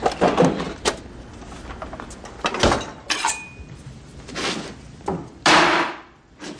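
Kitchen handling sounds: scattered knocks on wood, with one sharp knock about two and a half seconds in. A steel knife is drawn from a wooden knife block with a brief metallic ring, and a short rustling burst comes near the end.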